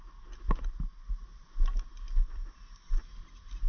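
Handling noise on a waterproof camera carried by someone walking: irregular low thumps and rubbing, with a sharp click about three-quarters of a second in and lighter clicks later, under a faint steady tone.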